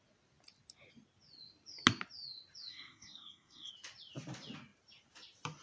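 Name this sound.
bird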